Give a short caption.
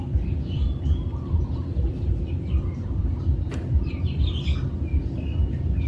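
Small birds chirping in short, scattered calls over a steady low background rumble.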